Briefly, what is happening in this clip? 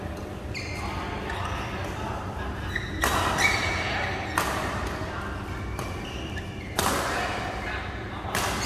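Badminton rackets striking a shuttlecock during doubles rallies: sharp, irregular smacks.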